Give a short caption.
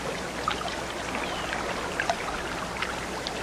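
Mountain stream running steadily, with many small splashes and trickles.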